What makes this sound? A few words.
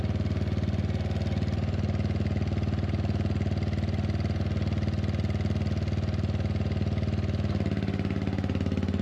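ride-on mower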